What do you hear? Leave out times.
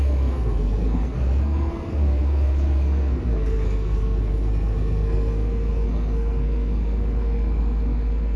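Mercedes-Benz OM926 diesel engine of a 2008 Mercedes-Benz OH1830LE bus, heard from inside the passenger cabin.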